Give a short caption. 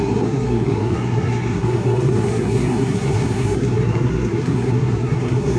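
SDLG wheel loader's diesel engine running steadily as the machine drives, a constant low drone with a steady whine over it, heard close up from on board.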